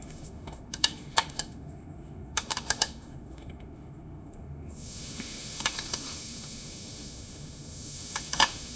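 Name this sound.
fizzing reaction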